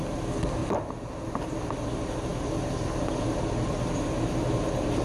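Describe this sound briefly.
Steady mechanical hum of kitchen equipment with a low drone.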